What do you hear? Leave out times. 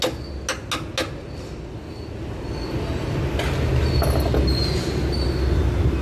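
Heavy truck engine running with a steady low rumble.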